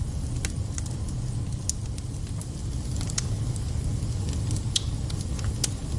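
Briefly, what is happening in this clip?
Wood fire burning in a fireplace: a steady low rumble of flame with scattered sharp crackles and spits from the burning logs.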